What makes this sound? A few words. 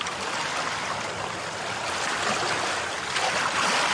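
water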